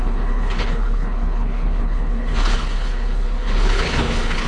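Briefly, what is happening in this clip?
A heavy land-clearing machine's diesel engine runs steadily under load.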